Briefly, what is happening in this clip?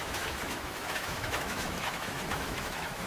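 Steady rain falling on a surface, an even hiss dotted with many sharp, close drop splashes.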